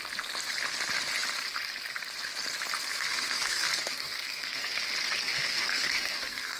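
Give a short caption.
Battered striper pieces shallow-frying in hot oil in a frying pan.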